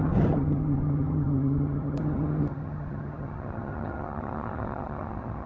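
Dodge Charger Pursuit's HEMI V8 exhaust, through Power Stick mufflers with the resonator still in place, heard from inside the cabin. Loud exhaust and road noise at highway speed cuts off about half a second in to a steady low exhaust drone, which drops to a quieter idle about two and a half seconds in with the car stopped in traffic.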